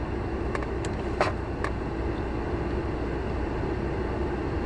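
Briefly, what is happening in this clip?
Steady hum of a parked car running, heard inside the cabin.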